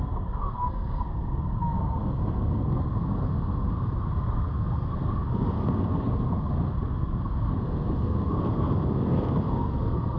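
Wind rushing over a hang glider's wing-mounted camera microphone in flight: loud, steady wind noise, with a thin whistle above it that wavers slightly in pitch.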